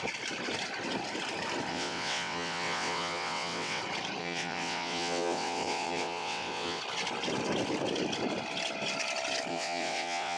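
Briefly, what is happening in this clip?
Small petrol engine mounted on a bicycle's rear carrier running steadily at speed, a steady high-pitched engine drone under road and wind noise.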